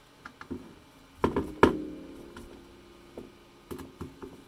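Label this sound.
screwdriver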